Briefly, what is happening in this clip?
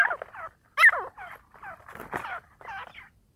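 Grey francolin (teetar) calling.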